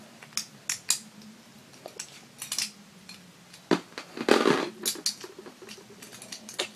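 Small Beyblade parts, a metal fusion wheel and plastic rings and tracks, clicking and knocking together in the hands as a top is assembled: scattered sharp clicks, with a brief rustling scrape about four and a half seconds in.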